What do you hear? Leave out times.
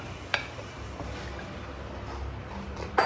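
Thin curd-and-gram-flour mixture thinned with water pouring from a glass bowl into an aluminium kadhai, with a wooden spatula stirring and clicking against the pan.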